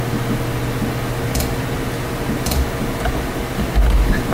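A few faint, separate clicks from a computer mouse and keyboard, roughly a second apart, over a low steady hum.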